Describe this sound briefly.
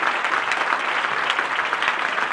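Audience applauding steadily, a dense clatter of many hands clapping.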